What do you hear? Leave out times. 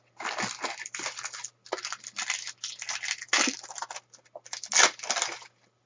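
Match Attax trading cards being shuffled and slid against one another by hand: a few light clicks.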